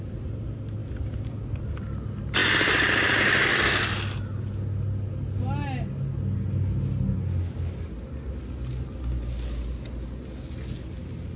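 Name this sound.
hedge trimmer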